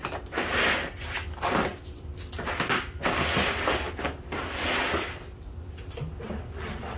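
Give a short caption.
A coil of flexible black plastic edging strip being handled and uncoiled on cardboard: rubbing and scraping of the strip, with a few sharp knocks and clicks.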